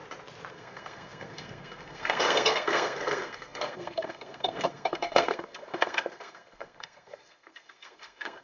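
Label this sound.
footsteps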